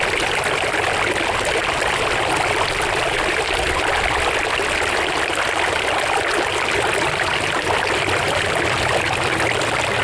Orléans, fontaine Belmondo
Fontaine femme nue sculptée par lartiste Belmondo, Rue Royale, Orléans (45 - France)
Orléans, France, 16 May 2011